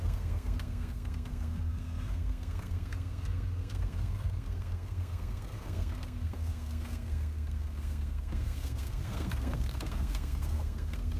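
Mercedes-Benz G-Class off-roader heard from inside the cabin while driving a dirt track: a steady low engine and drivetrain drone with a faint wavering hum above it. A cluster of knocks and rattles from bumps comes about nine seconds in.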